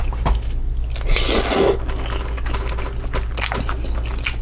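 Close-up eating sounds: a loud slurp of instant noodles off a fork about one and a half seconds in, then chewing with many small mouth clicks.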